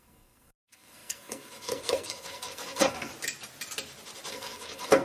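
Utility knife blade scraping against a newly glued cue tip in repeated short sawing strokes, trimming away glue residue and excess tip material flush with the ferrule. The strokes start about a second in, with a few louder ones near the middle and end.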